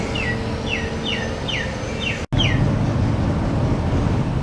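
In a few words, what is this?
bird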